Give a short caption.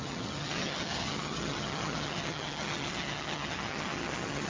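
Rough winter waves of the Black Sea breaking against a concrete groyne: a steady rush of surf.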